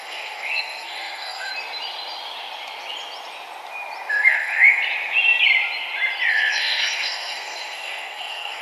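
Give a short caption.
Birds chirping in three short bouts over a steady background hiss, like a nature ambience track.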